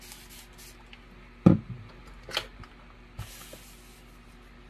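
A hand-pump spray bottle spritzing the fabric block a few times in quick succession. About one and a half seconds in comes a loud thump, the iron being set down on the wool pressing mat, then a couple of lighter knocks of handling.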